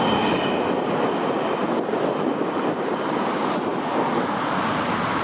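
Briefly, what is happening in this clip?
Jet aircraft engines roaring as the aircraft passes, with a thin high whine early on.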